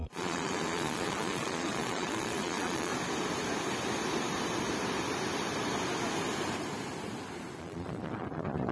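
Loud, steady rush of a monsoon-swollen waterfall cascading over rocks, turning gusty near the end with wind buffeting the microphone.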